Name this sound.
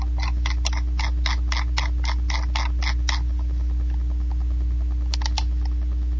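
computer mouse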